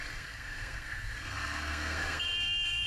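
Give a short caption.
Motorcycle running along at low speed: a steady low engine rumble mixed with wind on the microphone.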